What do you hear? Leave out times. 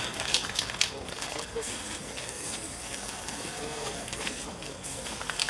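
Outdoor crowd ambience: indistinct chatter from a gathered crowd over a steady hiss, with a few scattered clicks and knocks.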